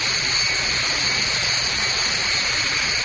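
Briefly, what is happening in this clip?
Nano R/C helicopter's electric motors and rotors in flight: a steady high-pitched whine over airy hiss, its pitch wavering slightly now and then.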